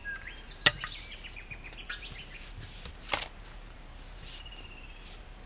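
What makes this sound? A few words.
spade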